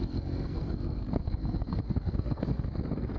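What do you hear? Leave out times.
BMW R1200GS boxer-twin engine running at road speed, mixed with heavy wind rumble on the microphone.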